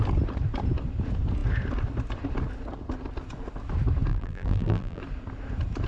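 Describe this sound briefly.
Mountain bike riding fast down a rough dirt and rock trail: a steady low rumble of tyres on the ground, with frequent irregular clattering knocks as the bike rattles over rocks and bumps.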